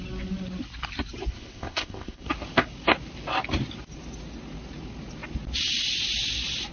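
Small plastic paint pots and craft things set down on a wooden tabletop, a quick run of sharp clicks and taps. Near the end comes a loud steady hiss about a second long.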